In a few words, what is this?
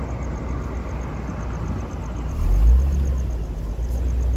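car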